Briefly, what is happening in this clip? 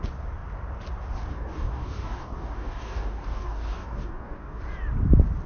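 Footsteps of a walker crossing grass and leaf litter, heard as faint scattered crunches over a steady low rumble.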